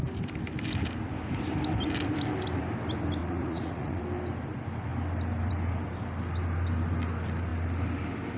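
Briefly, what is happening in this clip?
Several young chicks peeping, short high cheeps in irregular runs throughout, over a low steady hum.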